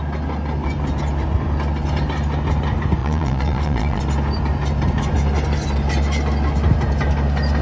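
New Holland D95B XLT crawler dozer's diesel engine running steadily under load as the machine pushes rock and dirt with its blade, with a few light knocks over the engine hum.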